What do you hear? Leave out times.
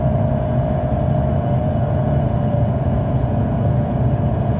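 Inside a 2004 Neoplan AN459 articulated bus under way, its Caterpillar C9 diesel engine and ZF automatic transmission running.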